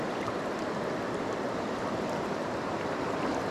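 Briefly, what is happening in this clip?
River current flowing steadily over a choppy stretch of water: a continuous, even rush of water.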